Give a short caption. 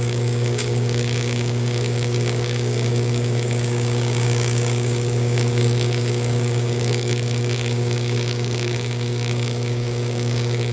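Lincoln TIG welder's AC arc on aluminum, a steady electric buzz with a hiss over it as filler rod is fed into the weld puddle.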